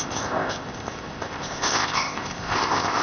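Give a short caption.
Bell inside a plastic lattice cat-toy ball jingling lightly in scattered bursts as a kitten bats at it, with the crinkle of a plastic shopping bag it lies against.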